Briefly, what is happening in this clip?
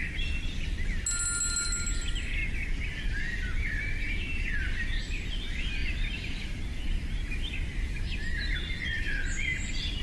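Many birds chirping and singing continuously over a steady low rumble.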